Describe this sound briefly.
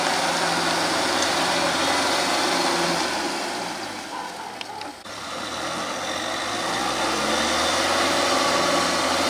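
Kubota M6040SU tractor's diesel engine running under load while pulling a rotary tiller through wet paddy mud, its note rising and falling.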